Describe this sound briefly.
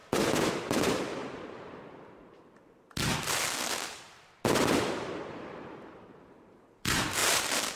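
Aerial fireworks bursting overhead.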